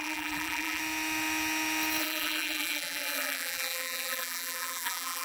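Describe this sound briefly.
Dremel rotary tool with a cutting wheel running at high speed as it cuts a notch into a flush pull slam latch, a steady whine that dips a little in pitch each time the wheel bites.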